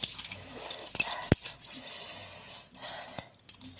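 Hands rubbing cream into the skin of the face and arms, with bangles clinking on the wrists and a sharp knock about one and a half seconds in.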